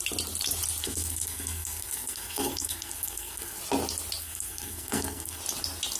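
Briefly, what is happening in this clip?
Battered brinjal (eggplant) fritters frying in hot oil: a steady spatter of small pops and crackles, with three sharper knocks of a utensil against the pan as the fritters are turned over.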